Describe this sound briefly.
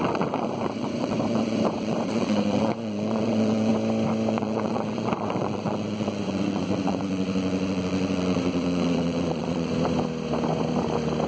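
An engine running.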